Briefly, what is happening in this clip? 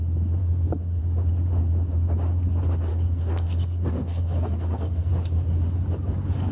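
1962 Chevy II convertible driving with the top down: steady engine and road noise.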